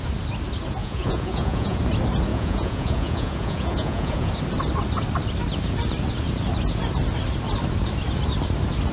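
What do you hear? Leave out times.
A flock of young chicks peeping.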